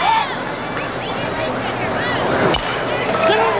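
Crowd chatter and voices in a ballpark's stands, with one sharp aluminum bat striking a pitched baseball about three-quarters of the way through, putting a ground ball in play.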